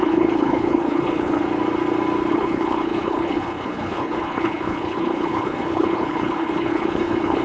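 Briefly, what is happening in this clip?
Honda Super Cub 50 (AA01, carbureted) single-cylinder four-stroke engine and exhaust running steadily while riding.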